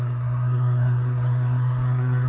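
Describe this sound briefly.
BMW F80 M3's twin-turbo straight-six through a QuickSilver active-valve exhaust with the valves open, pulling hard.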